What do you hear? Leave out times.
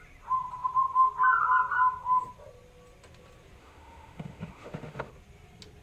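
Zebra dove (perkutut) cooing: a rapid stuttering burst of notes.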